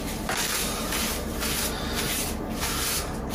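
Soft rubbing and handling sounds of a towel wiping a wet hair clipper dry, with one brief click about half a second in.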